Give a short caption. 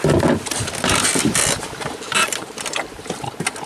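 French bulldog panting in rasping bursts, mixed with scattered sharp clicks as a hook and lure are worked free of a caught fish.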